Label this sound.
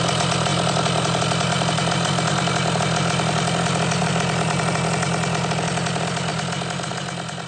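motorcycle engine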